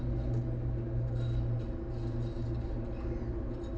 Tallinn, Baltijaam terrace poles - Tallinn, Baltijaam terrace poles (recorded w/ kessu karu)
hidden sounds, resonance inside two poles at the edge of a cafe tarrace at Tallinns main train station.
Tallinn, Estonia, 21 April 2011, 13:24